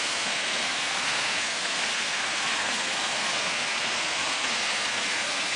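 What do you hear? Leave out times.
Steady, loud rush of churning whitewater at the Eisbach's standing river wave, the water tumbling without letup.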